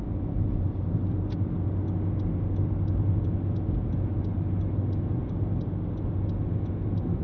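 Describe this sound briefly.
Inside a moving car's cabin.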